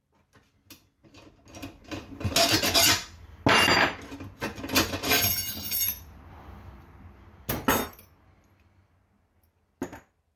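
Metal clinks and clanks of a wrench, nut and threaded rod being loosened and pulled out of a motorcycle wheel hub, a string of separate knocks with the loudest about three and a half seconds in.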